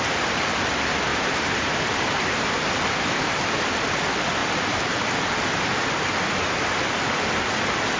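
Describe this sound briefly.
Small stream flowing over a shallow stony riffle: a steady, even rush of water.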